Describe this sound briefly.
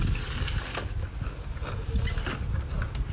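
Cosmetic jars and cardboard boxes being handled and packed: a scatter of knocks, clicks and rustles.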